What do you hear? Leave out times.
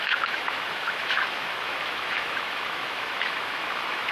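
South American tapir's feet splashing and squelching in a shallow muddy wallow.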